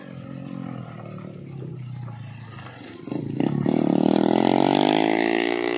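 Engine of a homemade trail motorbike loaded with a sack of unhulled rice, riding past on a dirt track. It is fainter at first, then gets much louder about three and a half seconds in as the bike comes close, its engine note rising.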